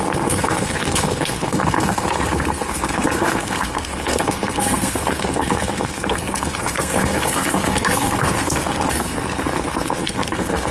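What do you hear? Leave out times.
Brown sugar and water syrup boiling hard around plantain slices in a stainless steel pot, a steady dense crackle and bubbling. A wooden spoon stirs through it, with a few sharp knocks.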